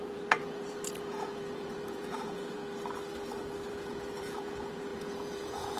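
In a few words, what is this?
glass plate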